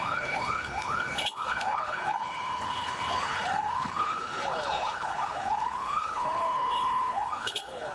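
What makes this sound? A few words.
siren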